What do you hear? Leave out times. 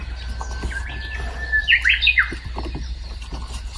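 A songbird singing: one long, steady whistled note.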